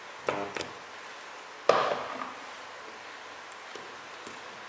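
Capacitor battery spot welder firing through a self-balancing welding pen: a brief clicking sound about half a second in, then one sharp, loud snap of the weld discharge on the nickel strip of an 18650 cell pack a little under two seconds in. The weld is hot enough to scorch the strip: the time or current is set a bit high.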